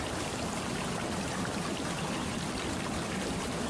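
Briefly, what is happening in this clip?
A steady, even hiss that sounds like running water or rain.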